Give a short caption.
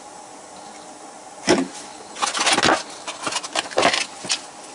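Scattered workbench handling noises from hands moving and trimming foam parts with a knife on a wooden bench: short taps, knocks and scrapes.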